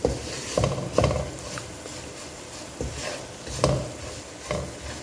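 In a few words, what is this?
spatula stirring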